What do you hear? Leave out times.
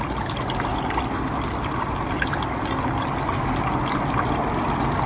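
Small pump-driven tabletop fountain trickling steadily, a thin stream of water falling from its spout into the bowl below.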